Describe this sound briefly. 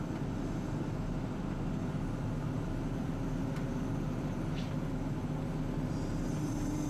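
Case IH Axial-Flow 7088 combine harvester running steadily as it drives along, a constant machine drone.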